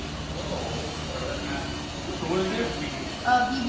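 Steady whir of the small electric drive motor spinning a robot ball's caged sphere on a test stand, with quiet voices talking over it in the second half.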